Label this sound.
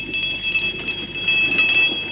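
truck engine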